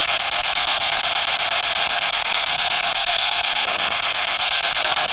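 Steady, loud hiss of static. The on-screen caption claims a spirit voice in it saying "I'll repeat it".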